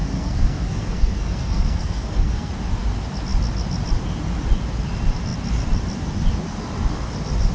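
Insects chirping outdoors at dusk in short rapid pulse trains that recur every couple of seconds, over a steady low rumble and the walker's regular footsteps.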